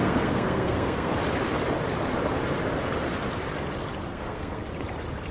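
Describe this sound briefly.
Wind gusting on the microphone over the wash of choppy sea waves, swelling and easing in long gusts.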